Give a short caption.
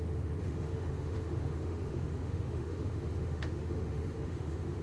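Steady low background rumble with no clear pitch.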